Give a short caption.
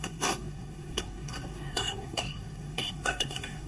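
Scattered clinks and taps of dishes and cutlery, in small clusters, over a steady low hum.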